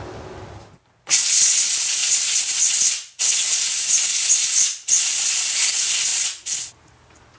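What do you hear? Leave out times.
An aerosol can of cleaner sprays through a red extension straw into a disassembled Stihl 036 chainsaw carburetor. There are several short hissing bursts.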